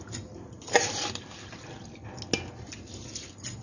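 A spoon stirring rice in a pot of boiling water, with a few clinks of metal on the pot, the sharpest about a second in and again about two and a half seconds in.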